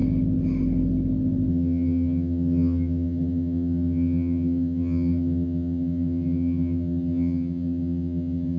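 Large gong left ringing after a strike: a steady low hum of several tones slowly dying away. Faint short high chirps recur about every second over it.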